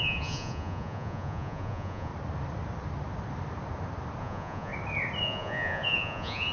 Montreuil, France - Backyard, Montreuil
The end of a quiet summer afternoon.
Sounds of birds, insects, wind and the background noises from the road.
Zoom H4n